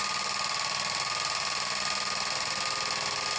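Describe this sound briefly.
Film projector running: a steady, rapid mechanical clatter of the film transport.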